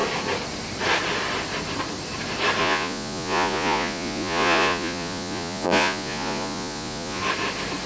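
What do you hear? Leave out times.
Hands shaping balls of bread dough on a floured wooden board.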